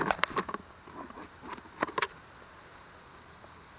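A brief snatch of a man's voice at the start, mixed with clicks and rustling from handling in dry fallen leaves. A couple more sharp clicks and rustles come about two seconds in, then only a faint steady outdoor background.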